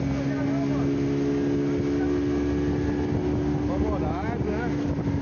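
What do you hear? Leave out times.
A motorboat's engine running steadily with a constant hum, over a rush of water and wind on the microphone.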